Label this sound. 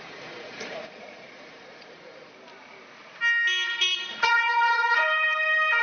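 police siren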